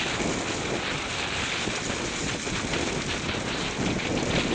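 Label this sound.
wind noise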